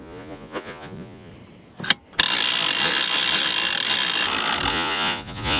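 Wheel lift and hitch jack of a wheeled ice-fishing house being worked to raise it off the ice: a loud, steady mechanical noise that starts about two seconds in, after a few faint clicks.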